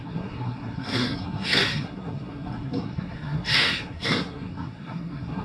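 Low, steady hum inside a Schindler elevator car travelling down, with four short breathy hisses close to the microphone in two pairs, the first pair about half a second in and the second pair about three and a half seconds in.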